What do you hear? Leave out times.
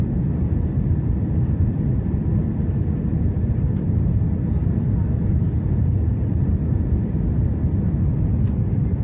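Steady low roar inside the cabin of an Airbus A321 on approach: engine and airflow noise heard from a window seat, with a faint steady whine above it.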